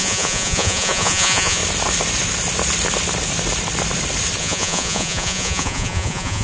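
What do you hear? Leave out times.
Soup boiling hard in a steel wok over a wood fire: a steady bubbling, with scattered small clicks.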